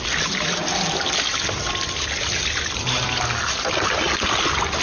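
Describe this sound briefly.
Water from a garden hose running and splashing over a cow's head and hooves in a metal tray, trickling off into the tray.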